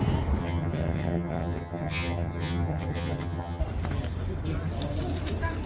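Indistinct background chatter of people at an outdoor gathering over a low steady rumble, with a few short hissing rustles about one and a half to two and a half seconds in.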